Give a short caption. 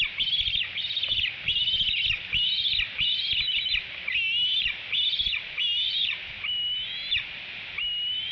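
Bald eagle chirping.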